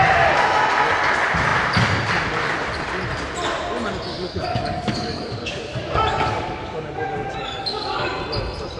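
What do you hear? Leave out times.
Live basketball in an echoing sports hall: a ball bouncing on the hardwood court, shoes squeaking, and players and spectators shouting.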